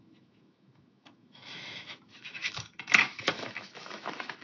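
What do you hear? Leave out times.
Pen-style craft knife cutting paper along a metal straightedge: short scratchy strokes in several runs, with a few sharp clicks and the rustle of paper being handled.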